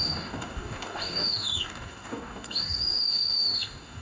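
Sheepdog handler's whistle giving commands to a working dog: a held high note, then a shorter note that rises and drops off at its end, then another long held note, and a quick upward note at the very end.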